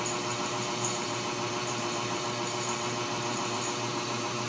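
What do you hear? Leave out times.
A steady machine hum, even and unchanging.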